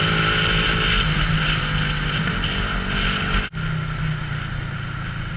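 Motorcycle engine running at a steady cruise, with wind rushing over the microphone. The sound cuts out briefly twice, just under four seconds in and again near the end.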